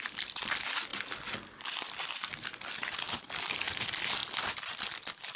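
Foil trading-card packet being torn open and its wrapper crinkled and crumpled by hand: dense, continuous crackling with a brief pause about one and a half seconds in.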